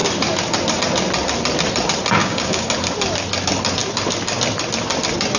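Street crowd of a procession with a rapid, fairly even run of sharp high clicks, several a second, and faint voices in the background; a louder knock comes about two seconds in.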